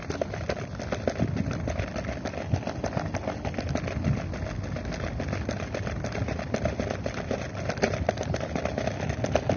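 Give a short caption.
Electric scooter riding over an asphalt path.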